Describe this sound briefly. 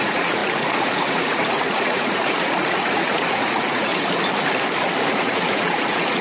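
A shallow creek's water running steadily over rocks.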